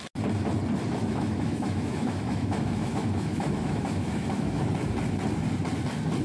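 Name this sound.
drums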